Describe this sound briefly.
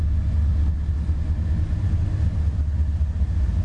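Union Pacific diesel locomotives passing close by at the head of a freight train: a heavy, steady low rumble of engines and rolling stock.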